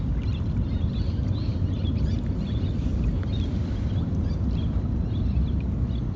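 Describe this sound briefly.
Outdoor ambience: a steady low rumble with small birds chirping high and fast over it, and a few faint ticks.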